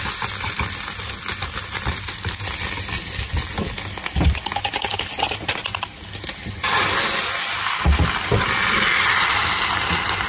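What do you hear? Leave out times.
Beaten egg sizzling in a hot rectangular tamagoyaki pan while wooden chopsticks stir and scrape it. Occasional sharp clicks of the chopsticks against the pan.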